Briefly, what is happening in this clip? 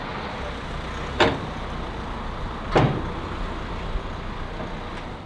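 Steady workshop background noise, with a few sharp knocks and clatters from things being handled scattered through it.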